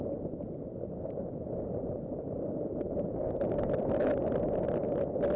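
Wind buffeting the microphone: a loud, steady low rumble that grows stronger about halfway through, with a few faint clicks on top.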